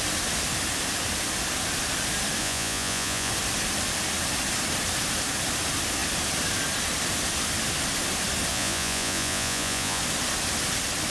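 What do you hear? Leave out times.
Brooks Falls white water rushing over the rocks: a steady, unchanging rush of falling and churning river water.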